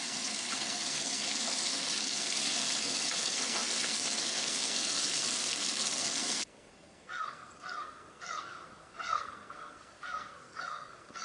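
A steady, loud rushing hiss from the camp stove with the cast iron Dutch oven on it, which cuts off abruptly about six and a half seconds in. It is followed by a bird calling over and over, about two short calls a second.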